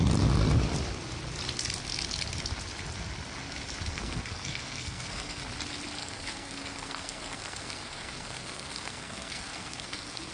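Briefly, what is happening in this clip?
Steady rain falling.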